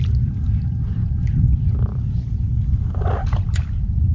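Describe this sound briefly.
Water lapping and gurgling against the hull of a small skiff, a steady low rumble, with a few faint taps and clicks scattered through it.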